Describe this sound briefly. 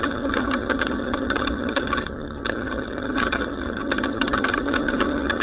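Bicycle riding noise on a camera mounted to the rider or bike: steady wind rumble on the microphone and tyres rolling on asphalt, with frequent small clicks and rattles.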